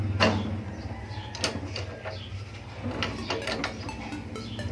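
Scattered metallic clicks and knocks from a socket wrench on the 17 mm front axle nut of a Yamaha Mio Sporty scooter as it is loosened. A quicker run of small ticks comes about three seconds in.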